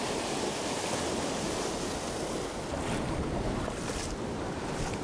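Surf washing over a rocky shoreline, with wind buffeting the microphone, and a couple of faint splashes of feet wading through shallow water about three and four seconds in.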